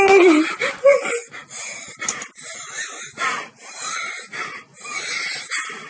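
A young woman's high, wavering squeal for about a second, followed by about six wheezing, breathy gasps, roughly one a second.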